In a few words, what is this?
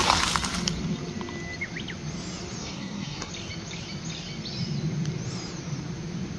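bird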